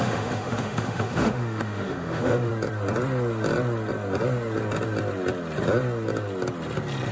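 Kawasaki 650 SX stand-up jet ski's two-stroke twin engine catching and running out of the water, then revved up and down over and over from about two seconds in. With the disconnected exhaust reclamped, it now keeps running instead of losing power and shutting off.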